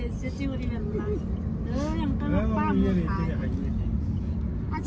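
Steady low road and engine rumble inside a moving car's cabin, with voices talking over it in the middle and again near the end.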